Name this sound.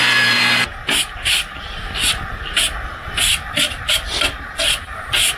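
wooden board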